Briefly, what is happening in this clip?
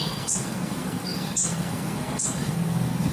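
Small birds chirping.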